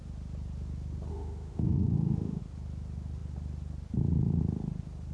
Soundscapes > Other
Cat purring under blanket
My cat purring loudly whilst kneading hidden under a blanket. There's also a moment near the end where she's sniffing something whilst purring. Did some minor cleanup to remove shuffling noises caused by moving the phone around.
purring, purr, domestic, cat